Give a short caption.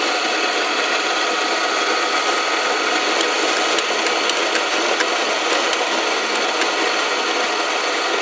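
Electric coffee grinder grinding beans.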